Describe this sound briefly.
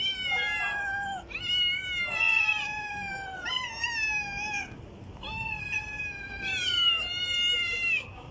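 Several stray cats meowing repeatedly at feeding time, calls coming one after another and sometimes over each other. The meows are drawn out and mostly fall in pitch.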